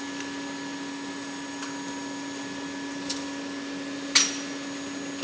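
Steady machine hum with a fixed pitch, and a few faint clicks and one sharper tick about four seconds in as a dial bore gauge is handled.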